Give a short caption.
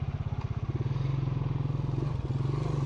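Honda TMX 155's single-cylinder four-stroke engine running under way through a Takasago stock-type muffler, its note rising and falling with throttle and gear changes.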